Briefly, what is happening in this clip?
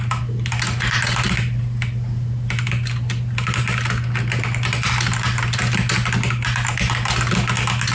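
Fast, continuous typing on a Gamakay K77 mechanical keyboard with Gateron Yellow linear switches, the board sitting on a bare desk without a deskmat.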